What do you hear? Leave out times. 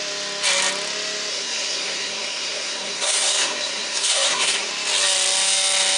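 Walk-behind petrol lawn edger running steadily, its blade cutting through turf and soil along a concrete path edge, a bright hiss over the engine note. The engine's pitch wavers and dips briefly several times as the blade bites into the grass.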